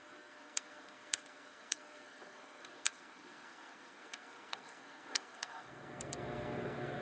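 A spatula clicks and taps against a porcelain bowl while thick bean-paste dough is spread thin, with several sharp knocks scattered through. Over the last two seconds a low rumbling hum rises and fades.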